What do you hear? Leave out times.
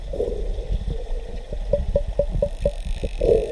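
Underwater sound picked up by a camera just below the surface.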